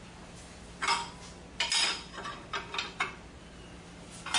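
Steel hand tools and metal lathe-spindle parts being picked up and set down on a cast-iron machine table: about half a dozen separate metal clinks, a couple of them ringing briefly.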